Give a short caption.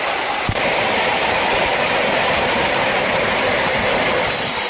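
Large horizontal band sawmill running, with steady mechanical noise from the machine and its blade. The sound changes abruptly a few times. In the latter part a thin steady whine sits over it, with a sharp click or two.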